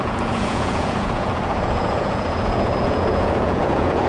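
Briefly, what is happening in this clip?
Steady traffic noise from a busy multi-lane city road.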